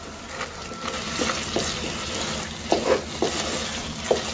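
Wooden spoon stirring and scraping flour through melted butter in a stainless steel pot, the roux frying with a light sizzle as the flour toasts. A few sharp knocks of the spoon against the pot come about three seconds in and near the end.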